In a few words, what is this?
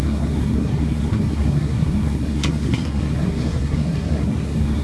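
train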